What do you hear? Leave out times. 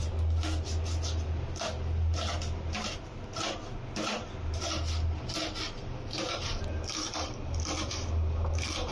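Knife chopping green chillies on a wooden chopping board.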